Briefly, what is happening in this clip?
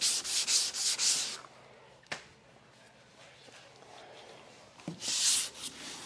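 Hand sanding block with 220-grit paper being run back and forth over body filler on the van's side body line, in rapid, even rasping strokes. It is shaping the filled dent.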